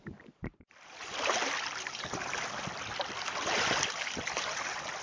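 Water rushing and splashing along a canoe's hull as it is paddled: a steady hiss that swells and eases, starting about a second in after a few faint knocks.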